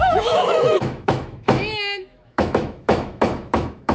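A short bit of speech, then a hammer driving a nail into a wooden door: about five sharp blows, roughly three a second, in the second half.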